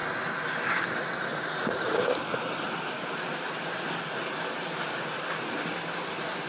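Steady rushing noise of churning, bubbling pool water, with a single sharp knock about one and a half seconds in and a few softer knocks around it.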